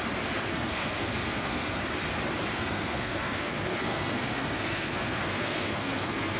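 Steady, loud, even roar of a running poultry processing line: an overhead shackle conveyor carrying carcasses through rotary carousel processing machines.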